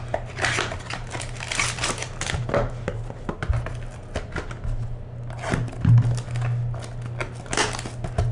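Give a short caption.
Clear plastic shrink-wrap being peeled off a trading-card mini-box, crinkling irregularly.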